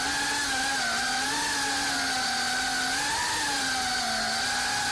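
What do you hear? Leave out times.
FPV quadcopter's electric motors and propellers whining close up. The pitch wavers up and down a few times as the throttle changes.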